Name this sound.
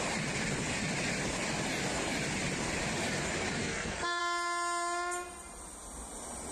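train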